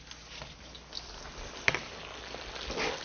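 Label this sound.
frying chicken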